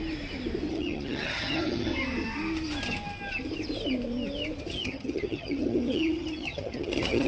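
Male domestic pigeons cooing in their cages: one low, rolling coo after another, several birds overlapping, with thin high chirps above them and a few clicks near the end.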